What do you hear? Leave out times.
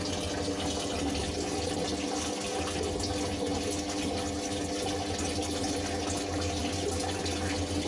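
Polytron single-tub automatic washing machine filling with water: a steady rush of water running into the tub over a steady low hum.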